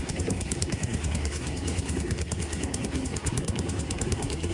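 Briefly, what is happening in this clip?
Fishing boat's engine running steadily as the boat moves off across the water, with a rapid, even beat of firing pulses.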